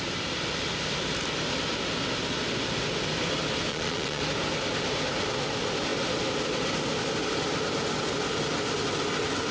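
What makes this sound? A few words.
model train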